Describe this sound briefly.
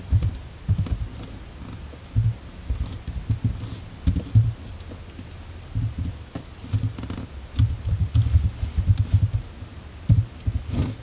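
Computer keyboard typing in irregular runs of keystrokes, mostly dull and soft, with a few sharper clicks late on.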